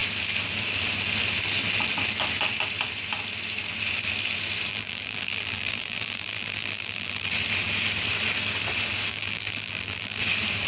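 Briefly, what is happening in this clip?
Chicken pieces and chopped green beans sizzling steadily in a hot nonstick frying pan as they are stirred and turned with a spatula.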